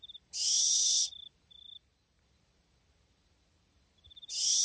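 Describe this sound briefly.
Barn owl calls: several short, quiet, trilling calls on one high pitch.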